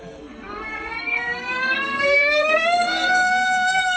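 A child's long sustained shout into a large horn-shaped pipe of a voice-driven fountain, one held note that rises in pitch and grows louder over the first three seconds, then holds steady.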